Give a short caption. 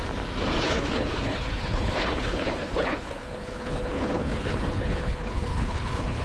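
Wind rushing over an action camera's microphone at riding speed, with a snowboard's edge scraping over packed snow in a series of turns. A faint steady hum sits underneath.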